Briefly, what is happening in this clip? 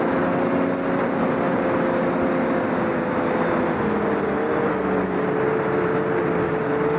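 Snowmobile engine running at a steady cruising speed, heard from aboard the sled, its pitch wavering slightly with the throttle over a steady rushing noise.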